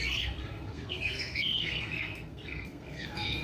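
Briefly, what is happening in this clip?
A chorus of many small birds chirping and twittering without a break, dense short calls overlapping one another.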